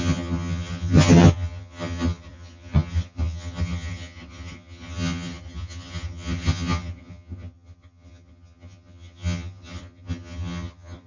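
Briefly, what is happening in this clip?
Plastic padded mailer and plastic bags crinkling and rustling as hands dig the contents out.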